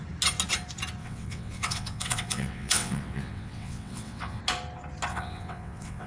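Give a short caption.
Irregular metallic clicks and clinks, some with a short ring, as the brake pad retaining spring and pads are worked into a BMW X3 M40i's front caliper. A low steady hum runs underneath.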